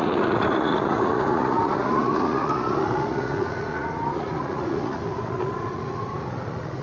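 Custom four-hub-motor electric RC speed car launching and accelerating away: its motors' whine rises in pitch over several seconds over a rushing noise, fading as the car recedes.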